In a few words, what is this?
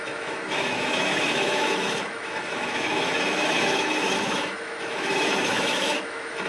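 wood lathe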